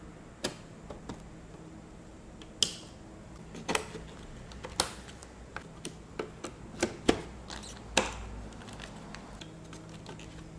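Scattered clicks and knocks of computer parts being fitted onto an ASUS EX-A320M Gaming motherboard, as RAM sticks and an AMD stock CPU cooler are pressed into place. The clicks come at uneven intervals, and the sharpest is about seven seconds in.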